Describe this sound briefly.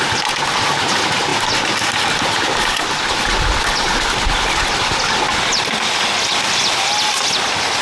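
Bamboo poles and tomato plants being handled while a bamboo trellis is tied up: scattered knocks and clicks with leaf rustling over a steady outdoor hiss.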